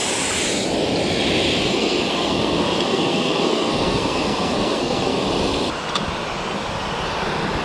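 Steady rushing of water pouring from the dam's spillway outlets into the pool below. About six seconds in it drops a little, with one short click.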